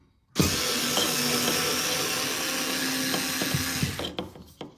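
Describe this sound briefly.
Ryobi 4 V lithium cordless mini screwdriver running in a series of bursts as it drives screws into timber and wall.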